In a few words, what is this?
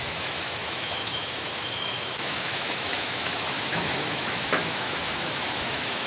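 background noise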